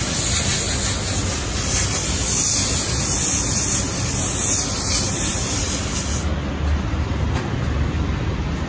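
Steady background noise: a low rumble with an even hiss over it, and a brighter high hiss that stops about six seconds in.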